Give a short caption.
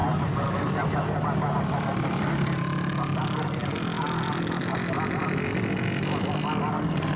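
Off-road motocross bike engines revving as riders work the throttle over the jumps, the pitch swooping up and down, over a steady low engine drone.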